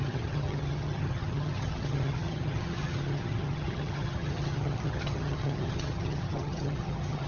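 A steady low rumble of background noise with a faint, broken hum above it. No monkey calls stand out.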